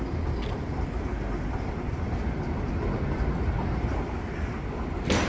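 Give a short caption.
Steady low rumble of a station hall's ambience.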